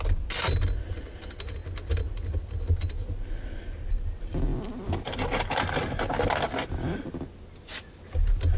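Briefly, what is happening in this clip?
Metal hardware handled while a steering wheel is bolted onto its hub: bolts and long threaded spacer nuts clinking and rattling, with irregular sharp clicks and dull knocks.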